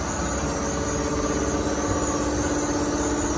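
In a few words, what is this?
machine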